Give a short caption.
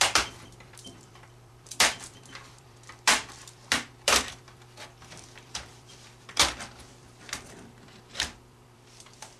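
Irregular sharp clicks and snaps of an Acer E5-521 laptop's plastic case being pried apart, its clips letting go one by one, over a steady low hum.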